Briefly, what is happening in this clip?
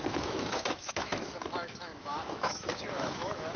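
Skateboard riding a wooden backyard mini ramp: a continuous rolling rumble of the wheels on the ramp surface, broken by repeated sharp clacks and knocks of the board and trucks against the deck and coping.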